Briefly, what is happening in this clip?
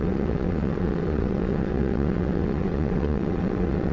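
Diesel engine of a Hepco HLB95 backhoe loader left running at idle, a steady unchanging drone with a fast low throb.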